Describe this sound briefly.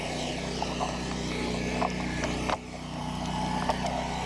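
Handheld two-stroke gas trimmer engine running steadily.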